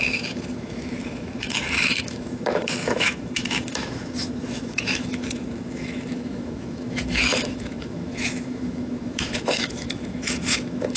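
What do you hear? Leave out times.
A snap-off utility knife blade cutting into a glitter-coated bar of soap.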